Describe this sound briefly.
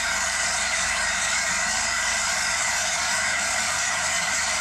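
Steady hiss of steam with a low hum underneath from an LNER A4 Pacific steam locomotive standing in steam, holding level and unbroken throughout.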